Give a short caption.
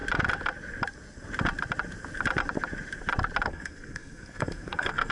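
Mountain bike rolling fast down a dirt trail, its frame and parts rattling and knocking over bumps, with tyre and wind noise on the bar-mounted camera and a steady high buzz underneath.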